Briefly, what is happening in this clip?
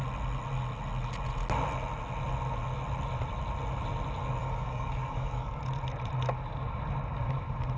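Steady wind rush and road noise on a bike-mounted GoPro's microphone while riding a road bike on asphalt.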